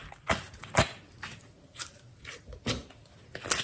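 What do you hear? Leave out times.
Glossy slime being squeezed out of plastic molds and pressed by hand, making bursts of small wet clicks and pops with short pauses between.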